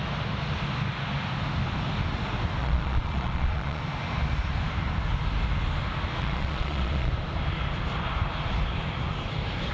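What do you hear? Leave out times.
Air France Airbus A319's twin jet engines running at low taxi power as the airliner rolls slowly past: a steady rumble and hiss.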